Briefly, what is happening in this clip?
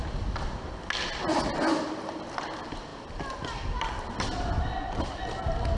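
Inline skate wheels rolling and striding on a rink floor with a low, uneven rumble. Sharp clacks and knocks from hockey sticks and the puck, some against the boards.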